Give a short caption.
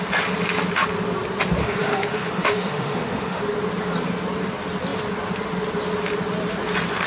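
A steady buzzing hum at an unchanging pitch.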